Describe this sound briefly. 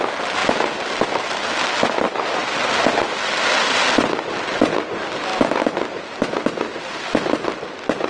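Fireworks display: a fast, irregular string of sharp bangs from bursting shells over a steady crackle.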